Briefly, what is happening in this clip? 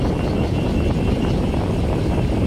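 Honda Dio scooter being ridden at a steady road speed: a constant rush of wind over the microphone, heaviest in the low end, with the scooter's running engine under it.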